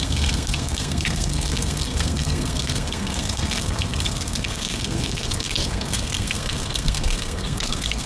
Er besteht aus zwei Hälften eines Findlings. Aus der oberen Hälfte tropft Wasser auf die untere. Dies soll an den mittelalterlichen Bergbau in der Region erinnern. Zusätzlich ein paar Busse, die am Platz vorbeifahren, eine Autotür, Vögel./
It consists of two halves of a boulder. Water dripping from the upper half to the lower. This is reminiscent of the medieval mining in the region. In addition, a few buses that past the square, a car door, birds.